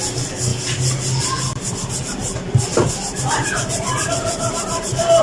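Wooden rolling pin rolling flour dough back and forth on a stone countertop, a soft rubbing sound, with a single sharp knock about two and a half seconds in.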